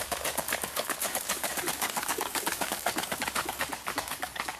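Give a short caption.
Racking horse's hooves on a gravel road in a fast, even four-beat speed rack: a rapid, steady patter of hoofbeats.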